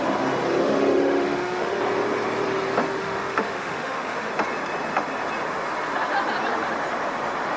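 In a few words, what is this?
train carriages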